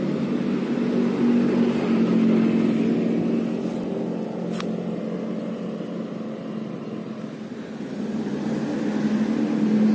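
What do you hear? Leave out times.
Road traffic passing.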